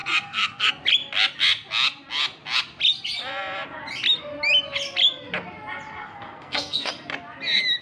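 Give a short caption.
Javan myna singing.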